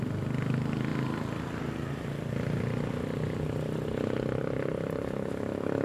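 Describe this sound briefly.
Street traffic.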